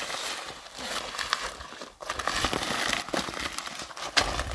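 Plastic sack crinkling and rustling as it is handled and lifted, with a few low thumps near the end.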